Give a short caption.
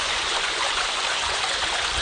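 Shallow creek running over rock ledges, water trickling and splashing down small falls.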